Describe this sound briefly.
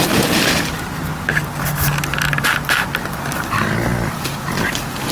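Seven-week-old puppies playing rough with an adult dog.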